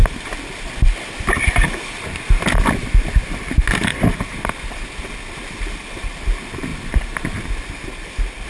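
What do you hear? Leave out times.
Icelandic horses wading through a shallow stream, their hooves splashing irregularly in the water, with dull thumps throughout.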